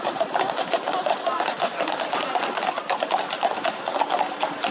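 Hooves of a group of horses clip-clopping as riders pass, a dense, uneven run of hoofbeats several a second.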